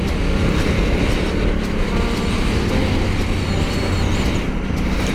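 Honda Africa Twin CRF1000L adventure motorcycle riding along a gravel road. Its engine and the tyres on the gravel make a steady noise, under heavy wind buffeting on the camera microphone.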